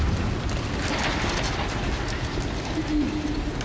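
Room ambience of a large domed reading room: a steady low rumble with scattered soft clicks and taps, and a short low coo-like tone about three seconds in.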